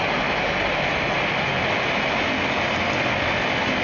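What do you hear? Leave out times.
Airbus A320-214's CFM56 jet engines heard loud and steady, a continuous even rush of jet noise from the airliner after landing.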